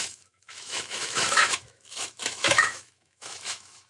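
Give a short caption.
Clear plastic bag crinkling in about five bursts as it is pulled off a plastic tumbler.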